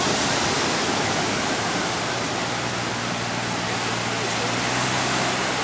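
Small waves breaking and washing up on a sandy beach: a steady rush of surf. A low steady hum joins about halfway through.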